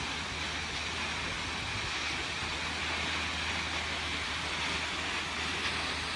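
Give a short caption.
Kegon Falls' steady rushing roar: a tall waterfall plunging into its gorge, an even wash of falling-water noise with a low rumble underneath.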